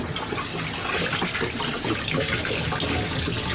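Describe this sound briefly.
Running water splashing steadily, with faint voices in the background.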